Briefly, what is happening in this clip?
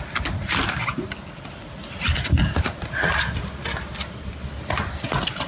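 Cat scrambling and batting a toy inside a nylon play tunnel: scattered rustles and scratches of paws on the fabric, with a few soft thumps.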